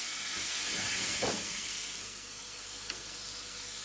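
Steam hissing loudly in a steam locomotive's cab as the regulator lever is worked, easing off about two seconds in. A single knock sounds about one and a half seconds in.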